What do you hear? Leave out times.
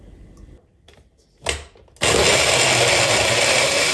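Countertop blender starting up and running steadily at full speed, puréeing chunks of tomato, cucumber, pepper and garlic with olive oil into a smooth soup.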